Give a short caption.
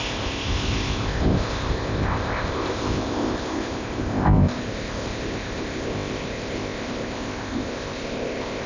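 Pressure-washer spray hissing steadily as the lance rinses foam off a motorcycle.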